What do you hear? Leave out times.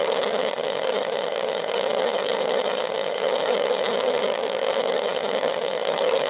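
Steady rain falling, an even dense wash of drops that holds the same level throughout.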